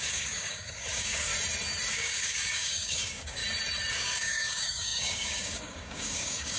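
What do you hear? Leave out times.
Freight train of tank cars rolling past close by: a steady rumble and clatter of steel wheels on the rails, with a high wheel squeal coming and going.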